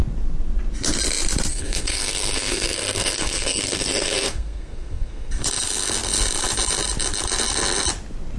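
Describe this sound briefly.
MIG welder arcing on a steel box-section trailer frame.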